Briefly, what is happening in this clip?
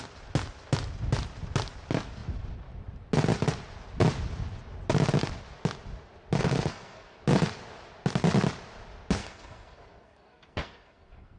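Daytime fireworks.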